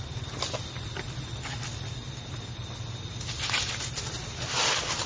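Footsteps crunching through dry leaf litter, with two louder crunches about three and a half and four and a half seconds in, over a steady low hum.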